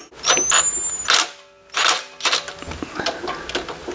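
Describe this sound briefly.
Cordless drill-driver tightening the terminal screws in an electrical disconnect box.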